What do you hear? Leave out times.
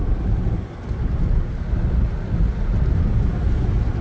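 Dodge Ram's Cummins turbodiesel with a straight-pipe exhaust droning steadily from inside the cab while cruising, over tyre and road noise.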